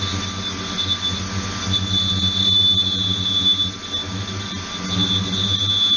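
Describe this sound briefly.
Ultrasonic tank with water circulating through it, running steadily.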